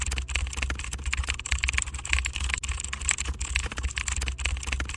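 Fast, continuous computer-keyboard typing clicks over a steady low hum.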